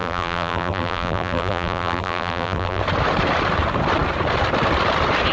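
Wind buffeting the microphone in a continuous rush that rises and falls with the gusts, over the wash of ocean surf breaking on the rocks.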